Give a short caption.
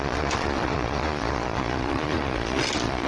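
Steady low outdoor rumble with no speech, broken by a few short sharp clicks.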